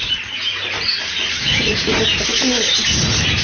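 Many canaries chirping and twittering, with some low rustling about halfway through.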